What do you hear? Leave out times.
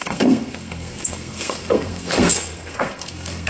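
Irregular clicks, rattles and rustles as a cat scrambles after a moth by the window blinds, with the blinds and the cat's paws making quick scuffling knocks.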